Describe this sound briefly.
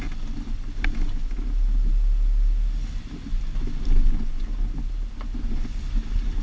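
Jeep driving, heard from a camera on its driver-side mirror: a steady low rumble of engine and wind on the microphone, with a few brief knocks now and then.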